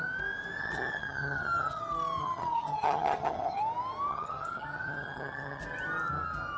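Fire engine siren wailing, climbing and falling slowly in pitch about twice, over a low rumble.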